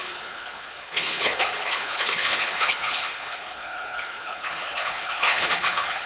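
Tomra T-53 reverse vending machine whirring as it finishes a transaction and prints the receipt: a mechanical whir with a faint steady tone starting about half a second in and lasting about three seconds, then shorter bursts of the same whir.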